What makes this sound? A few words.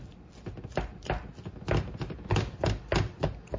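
wooden spoon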